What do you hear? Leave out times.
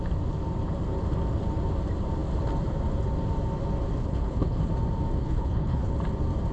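Engine of a large party fishing boat running steadily underway: a continuous low rumble with a thin steady tone above it, mixed with water and air noise.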